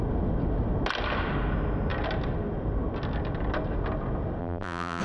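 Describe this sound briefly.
Station platform with a train's steady rumble.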